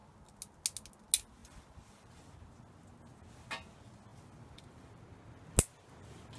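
Small wood fire crackling in a perforated metal can stove, giving a few sharp snaps, the loudest about one and a half seconds in and again about five and a half seconds in.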